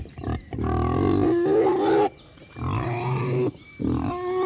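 Wild boar calling in three bouts of pitched grunts, each about a second long, with short pauses between.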